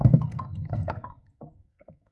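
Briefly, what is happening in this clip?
Bowling ball rolling along a wooden plywood lane and crashing into bowling pins.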